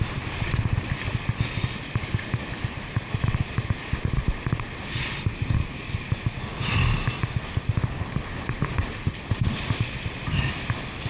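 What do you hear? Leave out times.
Windsurf board skimming over choppy water: irregular slapping and splashing of the hull on the chop, over a low rumble of wind on the GoPro's microphone.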